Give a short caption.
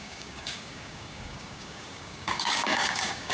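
Small hard plastic pieces of a blind-box figurine and its packaging being handled.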